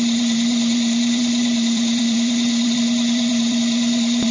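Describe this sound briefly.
Sawmill band saw running with a steady hum, its blade cutting lengthwise through a large log.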